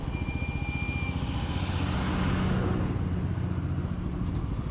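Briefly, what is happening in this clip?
Bajaj Pulsar NS160's single-cylinder engine running steadily under way, with rushing wind and road noise.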